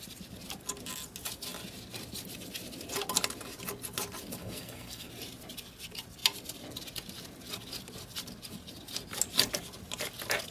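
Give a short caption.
Irregular small clicks, snaps and scratching of plastic wiring-harness clips, connectors and loom being pried loose with a hand tool and pulled about by hand.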